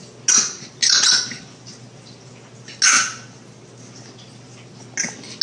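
French bulldog puppy yapping: short, sharp, high barks in three bunches, two or three at first, a single one in the middle and three close together near the end.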